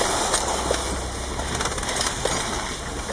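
Mercedes-Benz G-Class driving over a rutted dirt forest track, heard from inside the cabin: a steady low engine and drivetrain drone with scattered rattles and knocks as the body bumps along.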